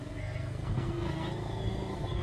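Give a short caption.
Asian elephants dust bathing over a steady low rumble.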